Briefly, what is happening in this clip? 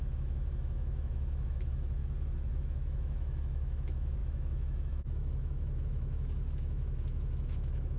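Caterpillar C-15 (6NZ) diesel idling steadily, a constant low rumble heard from inside the truck's sleeper.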